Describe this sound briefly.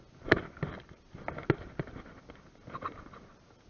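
Handling noise: a string of sharp knocks, clicks and scrapes as the camera is moved and bumped by hand.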